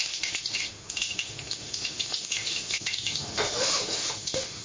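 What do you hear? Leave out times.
Mustard and cumin seeds sizzling and crackling in hot oil in a stainless steel pot: the tempering stage, with the seeds spluttering.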